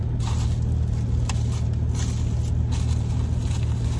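Steady low hum of a car idling, heard inside the cabin, with a few faint clicks and rustles.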